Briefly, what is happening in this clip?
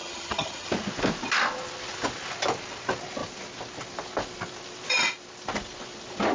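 Tomato and meat sauce sizzling in a skillet while a wooden spoon stirs it and knocks and scrapes against the pan in irregular strokes.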